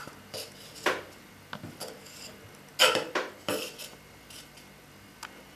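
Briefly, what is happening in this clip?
Short scrapes and light clicks of a thin tongue piece being worked into the slit of a whittled wooden snake's head and the carved stick being handled.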